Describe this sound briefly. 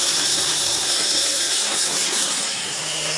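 Gas stick edger running at high speed, its blade cutting a line in the turf along a concrete sidewalk.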